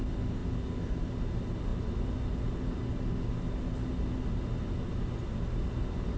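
Steady low-pitched background noise with a faint constant hum and no distinct events: room tone.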